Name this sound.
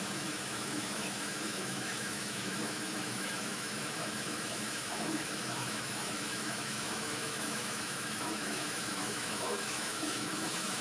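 water tap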